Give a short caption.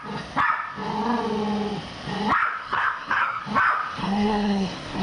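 Miniature pinscher barking at a robot vacuum in repeated bursts of sharp barks, with lower, drawn-out growling between the bursts.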